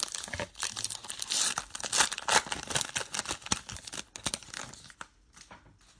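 Plastic wrapper of a Topps Heritage baseball card pack being torn open and crinkled by hand for several seconds, loudest in the middle, then quieting as the stack of cards comes out.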